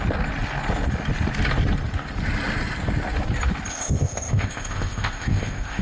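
Fat-tire mountain bike riding over a dirt singletrack strewn with leaves: a continuous low rumble from the tyres and trail, with frequent knocks and rattles as the bike goes over bumps.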